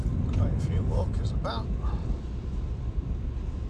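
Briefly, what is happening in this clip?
Steady car cabin noise: engine and tyres rumbling on a wet road while driving.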